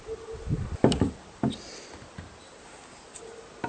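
A few knocks and soft thumps as apples are handled and set down among a pile of produce: the sharpest knock about a second in, another just after, and a fainter one near the end.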